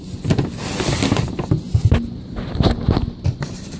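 Paper art prints being handled and shifted over a hardcover book: rustling with scattered light taps, and one sharper knock about two seconds in.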